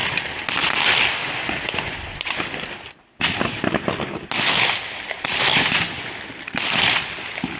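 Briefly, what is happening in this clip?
Aerial fireworks going off in quick succession, a dense run of bangs and crackling stars.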